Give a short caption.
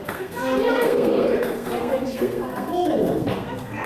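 Table tennis balls being struck by paddles and bouncing on the tables: a steady, irregular run of short, sharp pocks from several rallies going on at once.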